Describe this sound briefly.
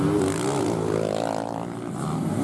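Racing motorcycle engines revving, their pitch repeatedly rising and falling as riders accelerate and ease off along the dirt track, with more than one engine heard at times.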